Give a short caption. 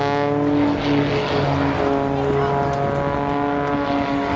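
Aerobatic biplane's piston engine and propeller droning.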